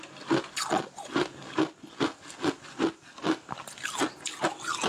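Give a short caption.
Close-miked eating of a blue fish-shaped jelly sweet.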